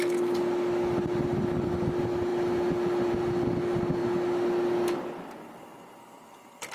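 Vintage Whirlpool 6,000 BTU window air conditioner running, its Seegar rotary compressor giving a loud steady hum over the fan's airflow. About four and a half seconds in, the hum stops and the fan noise dies away as the unit shuts off. Two sharp clicks follow near the end.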